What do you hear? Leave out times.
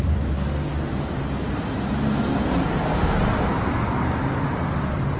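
A car passing close on the street.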